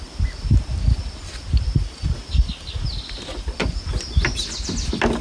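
Outdoor background with a few short bird-like chirps about halfway through, over scattered light clicks and knocks and a low rumble.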